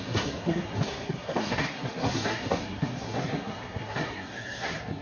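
Indian Railways sleeper-class passenger coach running through a yard, its wheels rumbling and clacking irregularly over rail joints and points. A short rising whine comes about four seconds in.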